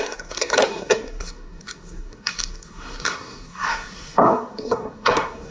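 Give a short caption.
Irregular light clicks and knocks of a 4 mm Allen key working bolts at the chainring, with the e-MTB's chain guide being lifted off and its chain handled.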